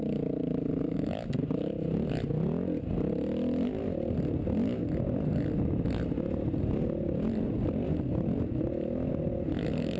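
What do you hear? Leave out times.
Dirt bike engine running hard under load, its pitch rising and falling as the throttle opens and closes, heard from the rider's helmet camera.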